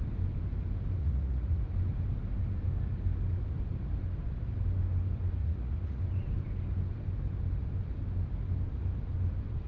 Ln., Sec., Bade Rd., Da’an Dist. - Air-conditioning noise
Greenbelt Park, Air-conditioning noise, Hot weather, Bird calls
Da’an District, Taipei City, Taiwan, 18 June 2015, 16:13